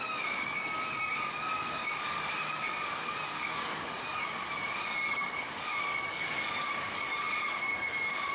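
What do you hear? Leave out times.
Freight train's boxcars and autorack cars rolling past with a continuous high-pitched squeal from steel wheels on the rails, the pitch wavering up and down.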